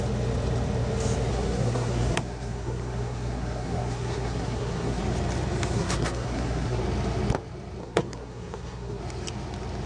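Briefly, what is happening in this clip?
A steady low mechanical hum, like a running motor or fan, with a few sharp clicks and light knocks over it.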